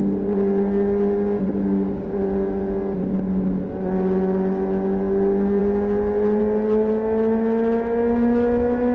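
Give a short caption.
On-board sound of a Honda CBR600RR's inline-four through a Leo Vince aftermarket exhaust, riding under steady throttle. The engine note climbs slowly over long stretches.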